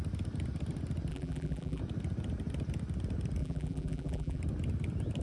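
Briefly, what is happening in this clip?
Motorcycle engine running at low revs while riding slowly, a steady low rumble.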